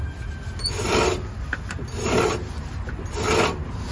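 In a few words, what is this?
axle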